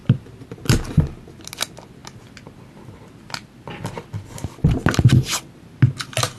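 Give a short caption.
Clear tape being pulled off a roll and torn on a desk tape dispenser, with scattered clicks and knocks as the dispenser is handled.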